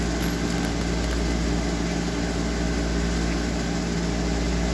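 Steady low mechanical hum with a deep rumble underneath, unchanging throughout.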